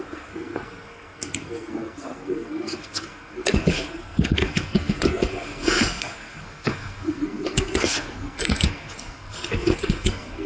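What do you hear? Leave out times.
Computer keyboard being typed on in short irregular bursts of keystrokes.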